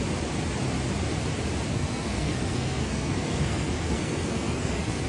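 A mountain stream flowing: a steady, even rush of running water.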